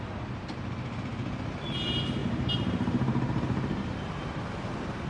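Road traffic, with a vehicle engine rumbling past that swells about two seconds in and eases off by four. A few short, high beeps come around the two-second mark.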